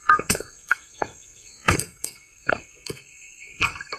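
Hatchet splitting firewood on a log chopping block: several sharp, unevenly spaced chops and knocks of the blade into the wood, the loudest a little under two seconds in.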